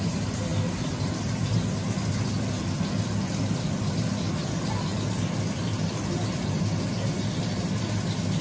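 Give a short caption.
Salter hot air fryer running at 200 °C, its circulating fan giving a steady low hum.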